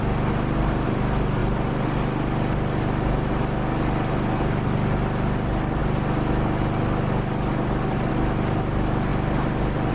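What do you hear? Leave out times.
Small engine running steadily at an even speed.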